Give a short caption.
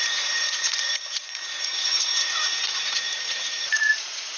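Steady hiss with many small clicks and scrapes: rubbing and handling noise from an action camera worn on the body as the wearer walks, with air hiss behind it.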